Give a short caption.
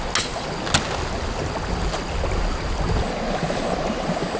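Steady rush of a flowing stream.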